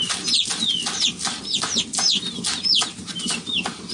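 Large kitchen knife chopping coriander and green onions on a wooden cutting board, about four chops a second, with chickens peeping repeatedly in short falling calls.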